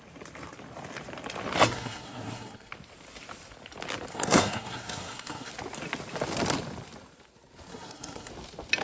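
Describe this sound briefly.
Heavy canvas tarpaulin being unfolded and dragged over dirt ground, rustling.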